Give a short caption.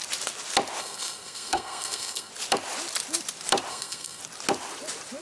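A Swamp Rat Chopweiler, a large chopping knife, striking into a fallen log.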